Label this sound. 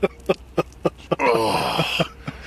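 gulping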